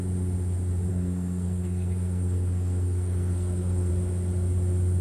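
Steady drone of an airliner's engines heard inside the passenger cabin: a strong low hum with a thin, steady high whine above it.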